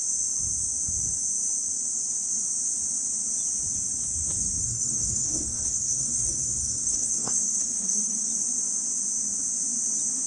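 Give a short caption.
Steady high-pitched chorus of insects, crickets or cicadas, trilling without a break, with soft low rumbles coming and going underneath.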